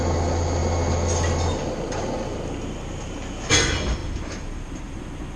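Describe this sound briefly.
Log loader's diesel engine and hydraulic system working as the raised cab is lowered.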